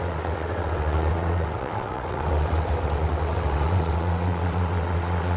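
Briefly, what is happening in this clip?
Heavy earthmoving machine's engine running under load with a steady low hum.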